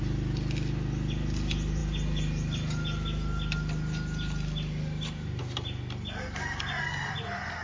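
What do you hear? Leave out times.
A rooster crowing several times, with sharp clicks and knocks in between.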